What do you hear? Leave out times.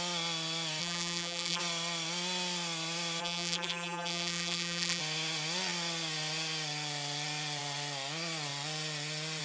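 Chainsaw cutting into the trunk of a large Douglas fir.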